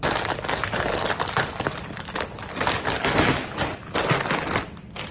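Plastic packaging crinkling and rustling as a folded area rug is unwrapped and handled, with many small crackles.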